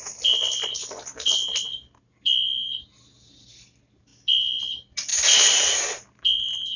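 Building fire alarm horn sounding in the temporal-three evacuation pattern: three short high beeps about a second apart, a pause, then three more. A loud burst of noise comes about five seconds in.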